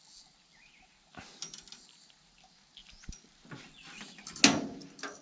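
Handling noise of a freshly caught tilapia being unhooked on a wooden boat deck: scattered light clicks and knocks, with one louder sudden knock-and-rustle about four and a half seconds in.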